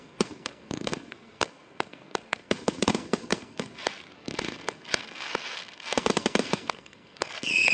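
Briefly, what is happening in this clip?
Multi-shot firework cake of assorted calibres (159 shots) firing: an irregular, rapid string of shots and aerial burst reports.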